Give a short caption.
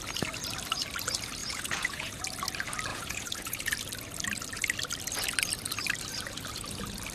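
Steady trickling and pouring water, like a small stream.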